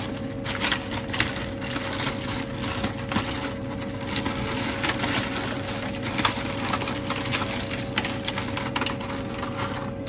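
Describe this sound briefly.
A plastic instant-noodle packet crinkling and crackling as it is handled and the dry noodles are broken and tipped out.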